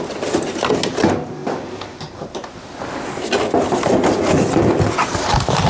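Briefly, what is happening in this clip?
Cardboard packing being pulled out of a kerosene heater and its metal burner cylinder lifted out: irregular rustling and scraping with light metal knocks and clicks.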